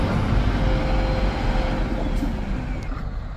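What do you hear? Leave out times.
Diesel engine of a heavy log-loaded timber truck working hard.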